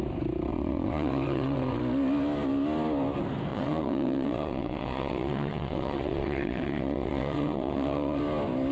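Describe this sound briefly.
Motocross bike engine revving hard and falling back over and over as the rider opens the throttle on the straights and shuts off for turns and jumps, heard close up from an onboard action camera.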